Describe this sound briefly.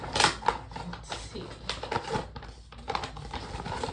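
Plastic packaging crinkling and rustling, with irregular clicks and taps as a Pokémon trading card box is unwrapped and its contents handled.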